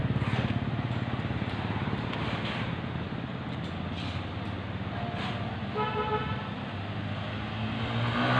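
Street traffic with engines running as cars drive past, a short car horn toot about six seconds in, and a vehicle passing close near the end, the loudest sound, its engine note falling as it goes by.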